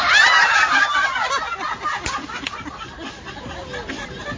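People laughing, with one high voice sliding down in pitch over the first second and a half, then mixed chatter and laughter. A single sharp knock comes about two seconds in.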